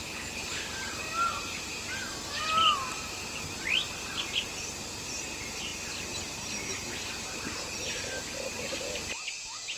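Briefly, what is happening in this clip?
Forest ambience: a steady, high insect drone with many short bird chirps and calls scattered throughout.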